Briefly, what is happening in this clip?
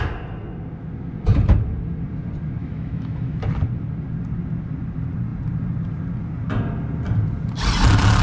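Cordless impact driver, a Milwaukee M12, driving the screws that mount a replacement condenser fan motor to its fan guard.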